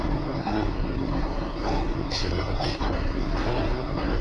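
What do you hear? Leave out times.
Koumi Line diesel railcar (KiHa 110 series) running along the line, heard from inside the car: a steady engine drone under the rumble of the wheels, with irregular clicks from the wheels passing over rail joints.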